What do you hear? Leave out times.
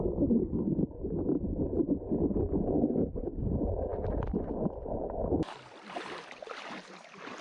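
Muffled rushing and gurgling of river water heard close to or under the surface.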